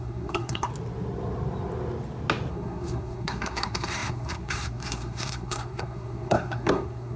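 Kitchen handling sounds of utensils, a bottle and a glass being moved on a countertop: scattered light clicks and taps, with two sharper knocks near the end, over a faint steady low hum.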